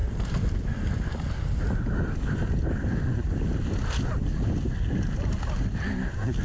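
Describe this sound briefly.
Wind buffeting a helmet-mounted camera's microphone during a fast mountain-bike descent, with the steady rumble of tyres on a dirt trail and a few short clicks and knocks from the bike.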